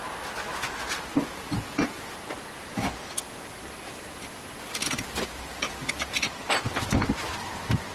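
Scattered clicks and metallic clinks of a steel bandsaw blade-guide bracket being handled and fitted onto a square steel tube with a screw, the two loudest knocks about seven seconds in.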